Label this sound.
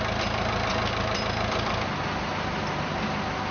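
tractor engine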